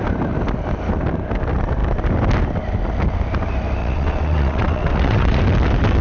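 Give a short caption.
Honda motorcycle accelerating.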